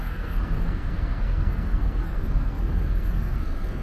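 Street traffic on a city avenue: a steady noise of passing cars and their engines, with no single event standing out.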